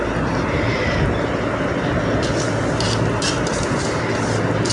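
Metal spoon stirring and scraping semolina as it roasts in oil in a large aluminium pot, in a run of short strokes over the second half, over a steady rushing background noise with a low hum.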